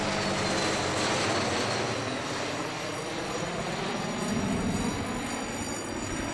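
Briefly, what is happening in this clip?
An F-16 jet fighter and an AH-64 Apache helicopter flying past low together. The jet engine's roar swells in, and its high whine falls in pitch as the fighter passes, over the steady low drone of the helicopter.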